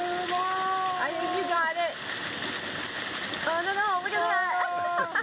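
Waterfall water pouring and splattering steadily onto hand-held plastic water bottles being filled under the falls. A person's voice makes two long drawn-out calls over it, one at the start and one past the middle.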